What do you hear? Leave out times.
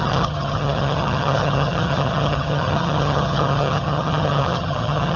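Diesel tractor engine running steadily under load while driving a rotavator that churns the soil. The rotavator adds a rough, steady noise over the engine's low drone, which dips briefly a few times.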